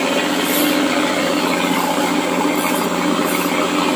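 Small boat engine idling steadily, a low even hum that holds without change.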